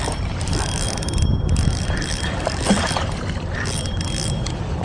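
Spinning fishing reel being cranked to bring in a hooked fish, with scattered light clicks over a steady low rumble of handling noise.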